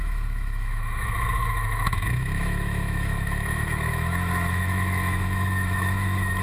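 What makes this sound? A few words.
ATV engine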